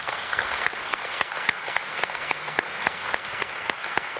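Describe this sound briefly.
Audience applauding.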